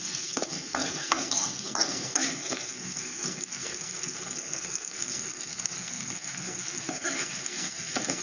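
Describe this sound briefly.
Chopped shallots, green chilli and curry leaves sizzling in hot oil in a kadai as they are sautéed, with a metal ladle scraping and clinking against the pan as it stirs.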